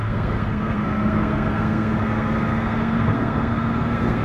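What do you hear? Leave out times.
Motorcycle engine running steadily at highway cruising speed under a constant rush of wind noise.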